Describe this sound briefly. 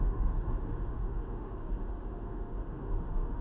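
Steady road noise inside a car cabin while cruising at about 50 km/h: tyres on the pavement and a low engine hum.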